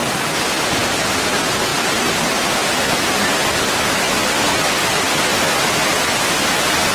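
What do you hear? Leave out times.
A steady, even rushing hiss.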